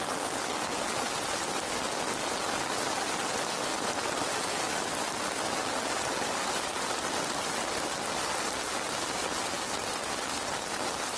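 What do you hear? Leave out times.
Heavy rain falling steadily: a dense, even hiss of countless drops striking water, without change or let-up.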